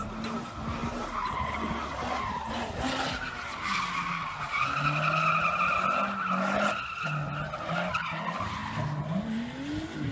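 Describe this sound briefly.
Drift car sliding on asphalt: tires squealing in long steady whines.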